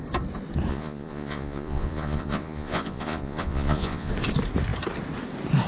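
Aluminium ladder clinking and rattling as it is gripped and climbed: an irregular run of sharp metallic clicks and knocks, several a second.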